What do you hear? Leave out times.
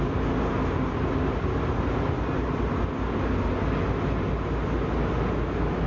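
A ferry's engine running with a steady low rumble, heard on board.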